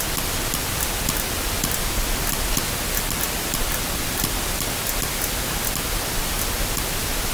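Computer mouse clicking: a string of short, sharp clicks at an uneven pace, roughly two a second, over a faint steady hiss.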